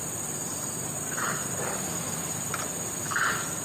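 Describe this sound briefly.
Insects droning steadily at a high pitch.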